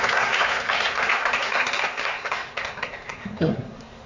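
Audience applauding, a dense patter of many hands clapping that thins and dies away about three seconds in.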